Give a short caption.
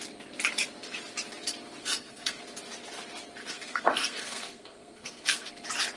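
Light clicks and rustling of things being handled on a kitchen counter.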